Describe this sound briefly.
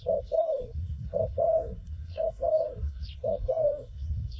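Spotted dove cooing.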